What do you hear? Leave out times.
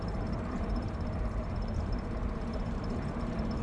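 Wind rumbling and buffeting over the microphone of a camera on a moving e-bike.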